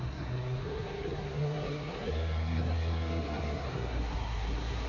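Northern Class 195 diesel multiple unit pulling out past the platform, its underfloor diesel engines working hard, with a whine that rises in pitch as it gathers speed.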